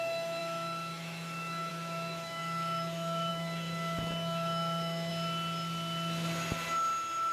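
Kennametal 5720 indexable shoulder mill, 3 inches across, spinning at 10,000 RPM in a CNC mill and roughing a brass drum shell: a steady high whine from the cutter's teeth over a hiss of cutting. The hiss swells briefly near the end, and two short knocks come in the second half.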